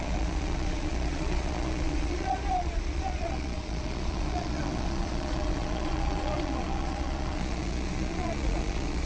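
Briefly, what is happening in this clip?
Concrete mixer truck running steadily as fresh concrete pours down its chute, with workers' voices underneath.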